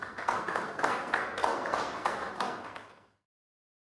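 An audience applauding, many hands clapping together; the applause fades out about three seconds in.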